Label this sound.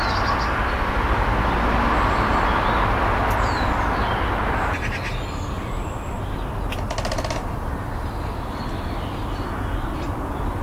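birds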